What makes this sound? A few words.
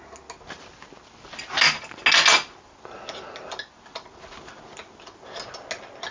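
hand tools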